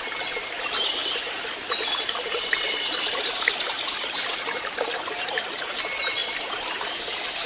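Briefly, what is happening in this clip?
Steady rain falling, a continuous even hiss, with short high squeaks now and then.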